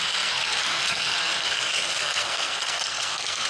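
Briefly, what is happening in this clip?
Plarail battery-powered toy trains running on plastic track.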